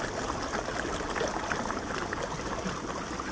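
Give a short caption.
Shallow rocky stream running over and around rocks: a steady rush and splash of flowing water.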